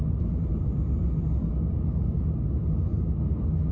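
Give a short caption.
Steady engine and road rumble heard inside a moving car's cabin.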